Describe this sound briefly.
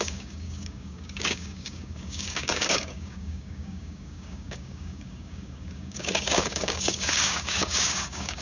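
VHS tapes and their plastic cases being handled and shifted on carpet.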